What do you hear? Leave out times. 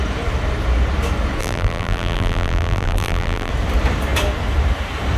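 Steady low rumble of a doner kebab shop's vertical gas grill and kitchen extraction, with several sharp metallic clicks of the doner knife and utensils.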